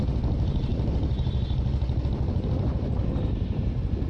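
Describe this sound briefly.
Wind buffeting the phone's microphone while riding a motorcycle, over the steady running of its engine.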